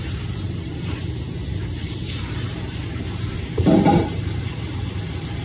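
A steady low kitchen hum, with one short, louder knock or clatter about three and a half seconds in.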